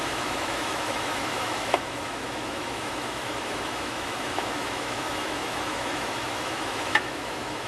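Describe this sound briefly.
A steady mechanical hum with several faint steady tones, like a kitchen fan or motor.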